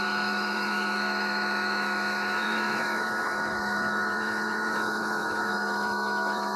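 Teande electric pressure washer running, its motor and pump giving a steady, even hum while the stock gun sprays rinse water onto a car.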